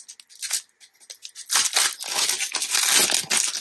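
A sealed trading card pack's wrapper being torn open and crinkled by hand. The rips and crinkles start a little under two seconds in, after a near-quiet start with a few faint ticks.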